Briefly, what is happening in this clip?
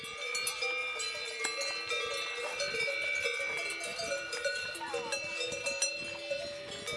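Many cowbells ringing on a herd of grazing cows, overlapping clanks and rings at many different pitches.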